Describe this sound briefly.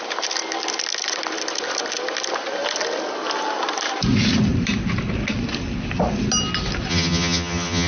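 Hand tools clinking: a small torque wrench and its socket being handled and set, giving scattered sharp metallic clicks and clinks.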